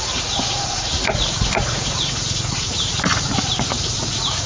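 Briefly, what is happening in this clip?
Whole piranha deep-frying in hot oil in a wok.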